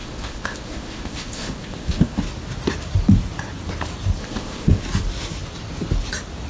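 Schnauzer puppy and ragdoll kitten play-fighting on carpet: soft, irregular thuds and scuffles of paws and bodies, the loudest about three seconds in and another about four and a half seconds in.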